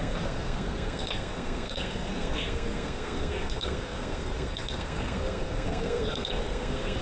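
Computer mouse clicks, five or so spread out with a second or more between them, some in quick pairs, over faint steady room noise.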